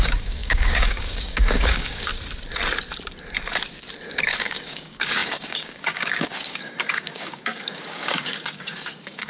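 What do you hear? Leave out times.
A rake scraping and dragging through dump soil thick with rocks and broken glass, with many irregular small clinks and rattles.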